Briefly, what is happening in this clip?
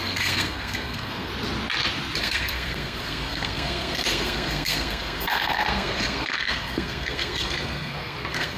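Small metal sewing machine accessory parts clinking and clattering as they are picked out of the machine's oil pan and set down on the table top, with irregular knocks and handling noise.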